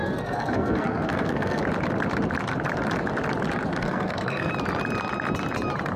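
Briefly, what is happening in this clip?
Crowd in stadium stands clapping steadily for an announced award winner.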